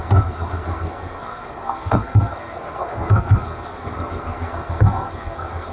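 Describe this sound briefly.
Computer mouse clicking.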